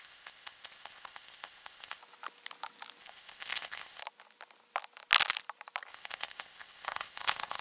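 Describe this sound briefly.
Stones clacking and scraping against one another and the gravelly ground as they are set down one by one to build a fire-pit ring.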